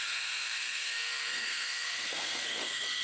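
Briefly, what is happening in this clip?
Homemade model steam turbine spinning up on steam.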